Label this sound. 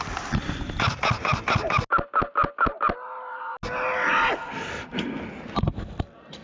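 airsoft gun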